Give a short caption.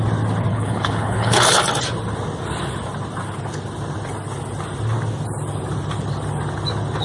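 Steady low engine and road hum heard from inside a car's cabin in slow traffic.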